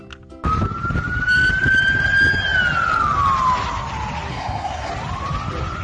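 Ambulance siren wailing: it starts suddenly under a second in, climbs a little, sweeps slowly down in pitch, then rises again, over a low rumbling noise.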